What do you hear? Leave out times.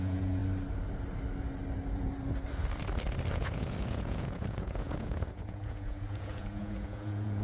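A car's engine running while driving on the road.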